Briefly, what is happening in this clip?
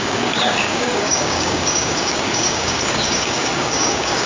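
Open-air riverbank ambience with a steady high-pitched whine.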